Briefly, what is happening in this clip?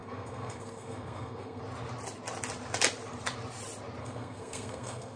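Paper seed packet being handled and tapped over a seed tray: scattered crisp clicks and crinkles.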